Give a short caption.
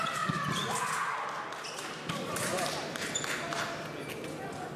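Large indoor fencing hall ambience: distant voices with scattered thumps and knocks over a steady hum.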